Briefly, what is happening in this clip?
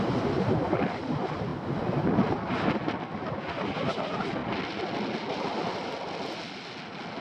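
Rushing wind on the microphone of a camera carried by a paraglider in flight: a steady rush of airflow that swells and eases.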